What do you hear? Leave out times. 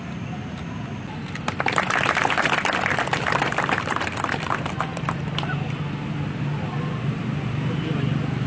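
Two rounds of hand-clapping from a small standing crowd.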